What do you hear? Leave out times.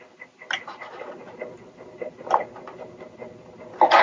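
Scattered light clicks and knocks of hand tools, cleats and a small clamp being handled against the wooden top of an open archtop guitar body.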